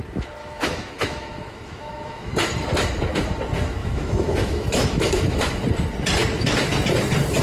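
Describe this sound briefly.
Train rolling past on jointed track.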